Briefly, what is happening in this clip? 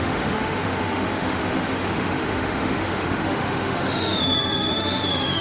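JLG 1255 telehandler's diesel engine running steadily while the boom raises.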